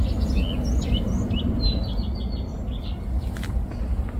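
A songbird singing a quick run of short chirps and trills that stops about two-thirds of the way through, over a steady low rumble.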